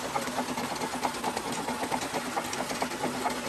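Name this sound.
water pump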